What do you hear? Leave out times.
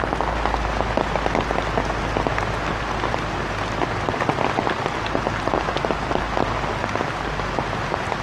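Rainwater falling in scattered drops onto leaves and the ground: many short, sharp drops over a steady hiss.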